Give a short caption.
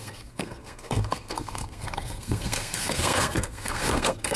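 Cardboard toy box being opened by hand and a plastic blister tray slid out of it: irregular rustles, scrapes and light taps of cardboard and plastic.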